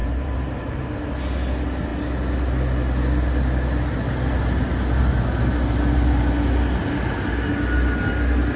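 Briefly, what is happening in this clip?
DB Class 612 diesel railcar running past at close range, its diesel engines giving a steady low rumble with a pitched engine note.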